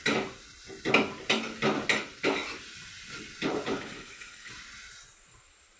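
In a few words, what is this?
spatula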